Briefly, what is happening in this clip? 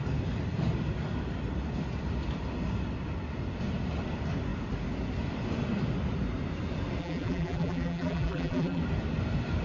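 Freight train of red DB Cargo HRA bogie hopper wagons rolling past close by: a steady loud rumble of wagon wheels on the rails, with occasional sharp clicks as wheels cross rail joints.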